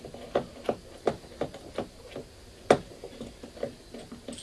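Light metallic clicks and ticks, about three a second, as the nut of a flaring tool is turned by hand on a brass through-hull drain tube, with one sharper click about three seconds in.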